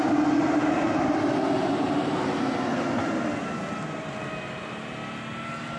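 Lada Niva's engine revving hard under load as it drives out through mud, then easing off to a lower, quieter run about three and a half seconds in.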